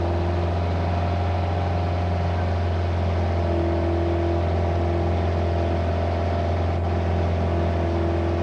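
Motorboat engine running at a steady high throttle, under load as it tows three water skiers up out of the water, heard close from aboard the tow boat.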